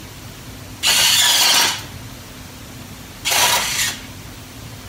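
Small electric motors and gears of a popcorn-feeding helmet whirring in two short runs: one about a second in lasting just under a second, and a shorter one about three and a half seconds in.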